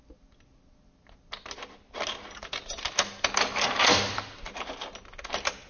Key Turning in Lock
Sound of a key unlocking a door! Recorded with Zoom H6.